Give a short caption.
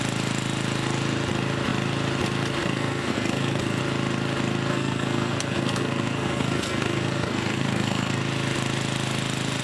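JCPenney garden tractor's engine running steadily at an even pitch and level.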